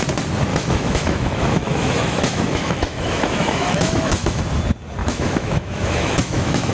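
Fireworks display: aerial shells bursting in rapid succession, a dense run of sharp bangs over a continuous rumble, with a brief lull about five seconds in.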